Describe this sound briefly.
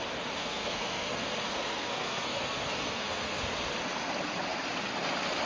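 Steady rush and splash of a small waterfall dropping into a pool in a narrow rock creek.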